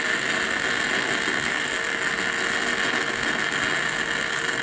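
Miller Millermatic 215 MIG welder running on 220 volts, its arc crackling continuously as a weld is burned into a steel plate.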